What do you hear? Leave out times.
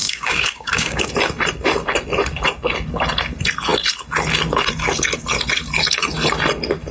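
Eating sounds: a person chewing and crunching fried pork cutlet and spicy noodles, a dense run of short crackling crunches.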